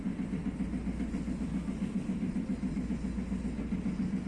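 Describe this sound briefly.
TE-90 light rail car running along the track, heard from on board: a steady low rumble of wheels and running gear with a fast rhythmic pulsing.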